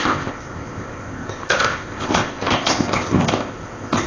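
Lipstick tubes and makeup items being handled and rummaged through: a soft click at the start, then a run of small clicks and knocks in the second half.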